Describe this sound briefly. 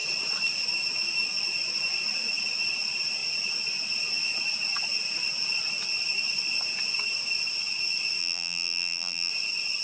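Steady insect chorus: a continuous, unchanging high-pitched drone, with a few faint clicks.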